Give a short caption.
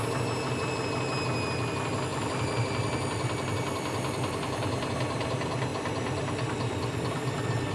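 Siemens WM14S794GB front-loading washing machine slowing down from its 1600 rpm final spin. The motor's whine falls steadily in pitch over a constant drum rumble, and the sound eases a little as the drum slows.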